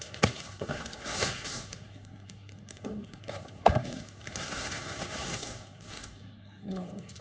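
Plastic packaging crinkling and tearing as a parcel is opened by hand, in two spells of rustling with a couple of sharp snaps.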